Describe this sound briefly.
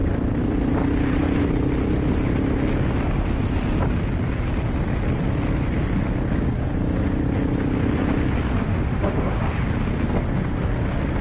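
Vehicle driving off-road: a steady engine and tyre rumble over a dirt road, with wind noise, the engine hum rising and falling a little.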